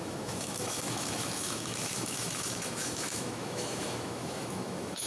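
Soft rustling and scuffling of fabric as a puppy is set down on a cloth pillow and a baby macaque moves on it, in short scratchy bursts, with one sharp click near the end.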